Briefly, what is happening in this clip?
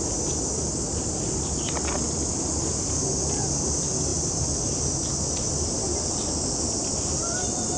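Insect chorus, a steady high-pitched drone that goes on without a break.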